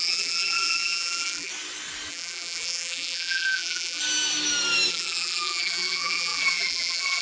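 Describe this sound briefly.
Handheld trim router running as its bit cuts along the curved edge of a pine board, a high whine whose pitch dips and wavers as the load changes.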